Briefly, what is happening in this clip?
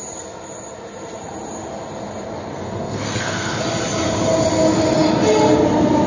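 ÖBB Class 4020 electric multiple unit pulling in and slowing to a stop.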